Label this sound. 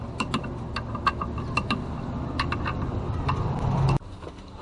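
torque wrench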